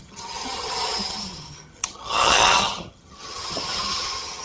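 A man breathing deeply and audibly: long drawn breaths, with one louder, forceful blowing exhalation about two seconds in.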